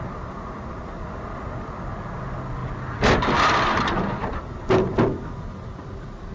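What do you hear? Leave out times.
Vehicle road and wind noise as picked up by a dashcam microphone at highway speed: a steady rush with a faint steady tone, slowly fading.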